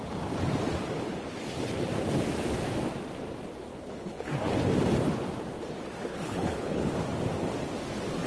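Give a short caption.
Waves washing onto a beach.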